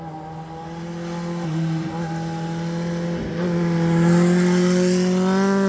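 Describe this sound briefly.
Sport motorcycles accelerating through a bend, their engine notes climbing steadily in pitch as the throttle is opened.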